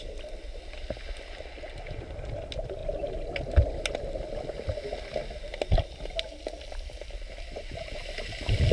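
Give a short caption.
Scuba diver's breathing recorded underwater.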